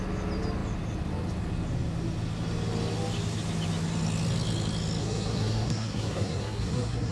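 Water tanker truck's diesel engine running steadily as it drives, with the hiss of water spraying from its rear spray bar.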